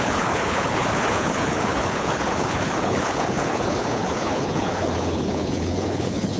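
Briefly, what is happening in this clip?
Heavy wind rush over the microphone of an open track car at speed.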